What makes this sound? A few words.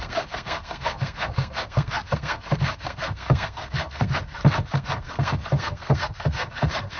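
scraping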